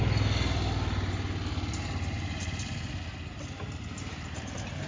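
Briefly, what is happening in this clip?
A motor vehicle's engine passing close by.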